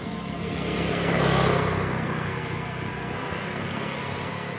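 Steady motor hum that swells louder about one and a half seconds in, then eases back to a steady level, like an engine passing close by.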